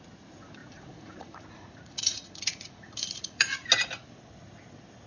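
Metal tongs clinking and scraping against a stainless steel cooking pot as pieces of pompano are set into the broth: a quick cluster of five or six clinks about one and a half to four seconds in.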